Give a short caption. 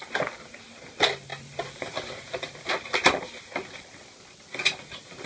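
A cardboard shoebox being handled and opened by hand: irregular taps, scrapes and rustles of the lid and packing.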